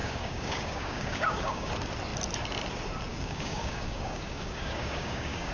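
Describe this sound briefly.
Steady wind noise rumbling on the microphone of a camera hanging from helium balloons.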